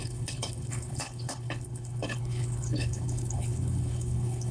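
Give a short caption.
Chopped garlic sizzling in a little hot oil in an aluminium wok, with a metal spatula scraping and clicking against the pan many times. A steady low hum runs underneath.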